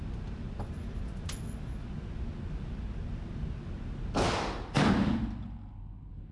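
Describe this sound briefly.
Six shots from a VR80 12-gauge semi-automatic shotgun, echoing in an indoor range.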